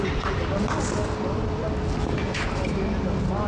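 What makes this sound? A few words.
tennis ball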